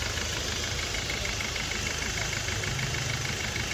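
Ford EcoSport 1.5-litre diesel engine idling steadily with a fast, even ticking. It is running smoothly with its stuck, faulty injector replaced.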